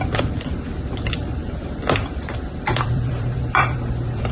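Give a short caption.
Wooden spoon knocking and scraping against a stainless steel pot and a china plate.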